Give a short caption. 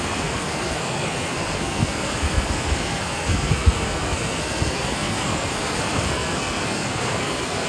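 Steady rushing of a shallow river running fast over rocks and riffles.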